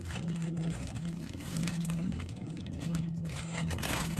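Packaging crinkling and rustling in short irregular spells as it is handled and opened, over a steady low hum.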